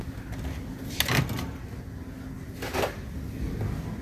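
Shopping cart rattling as it is pushed and its load shifts, with two brief clatters about a second and a half apart, over a steady low store hum.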